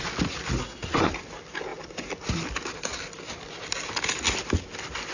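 Candles being handled in a cardboard shipping box: irregular rustling with several sharp knocks, the loudest about a second in.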